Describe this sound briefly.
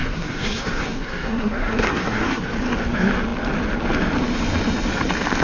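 Mountain bike rolling fast down a dirt and gravel singletrack: a steady rushing noise of tyres on the loose surface and air past the bike.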